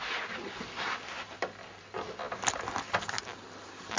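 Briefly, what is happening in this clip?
A string of soft scrapes, rustles and pats with a few sharp clicks, from a toddler's hands moving over a polished wooden table top.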